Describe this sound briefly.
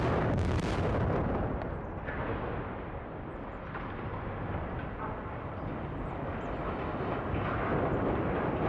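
Explosive demolition of two tall concrete chimneys.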